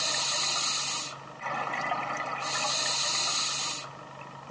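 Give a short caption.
Scuba diver breathing through a regulator underwater, faint.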